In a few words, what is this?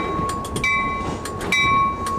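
train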